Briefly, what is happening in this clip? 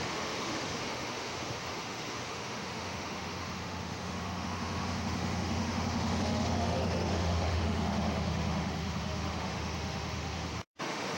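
Ocean surf breaking, with wind buffeting the microphone.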